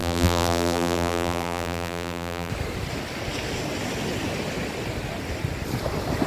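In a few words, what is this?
ocean waves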